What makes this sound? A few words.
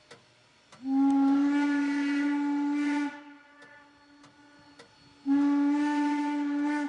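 steam whistle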